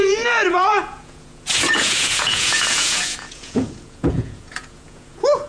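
A loud spray of liquid hissing for about two seconds, starting about one and a half seconds in, with a couple of dull thumps after it.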